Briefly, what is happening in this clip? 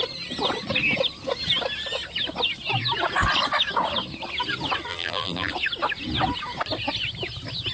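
A flock of chickens clucking continuously while they peck at scattered grain.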